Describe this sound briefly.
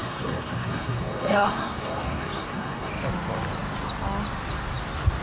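Small birds chirping and singing in the background.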